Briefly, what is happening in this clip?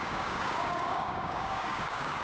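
Steady noise of ice hockey play heard from a skating referee's helmet camera: skate blades on the ice and air rushing past the microphone.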